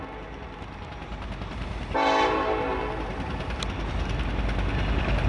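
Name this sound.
freight train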